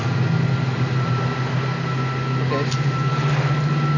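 Steady low engine hum with a thin constant high whine, an engine running at idle, and a short click about two and a half seconds in.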